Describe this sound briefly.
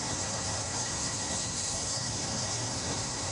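Steady rushing hiss of a paint spray booth's air handling and a compressed-air spray gun laying paint on a car body, with a steady hum and a faint high whistle underneath.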